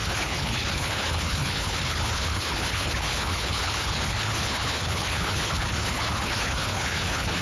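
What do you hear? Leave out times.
Many fountain jets spraying and splashing into a shallow pool, giving a steady rushing hiss of falling water with a low rumble underneath.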